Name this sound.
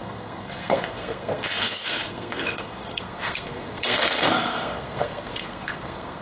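hand tools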